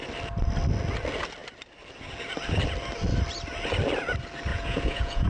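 Axial Wraith radio-controlled rock crawler's electric motor and gearing whining steadily as it crawls over rocks, with irregular low rumbles on the microphone.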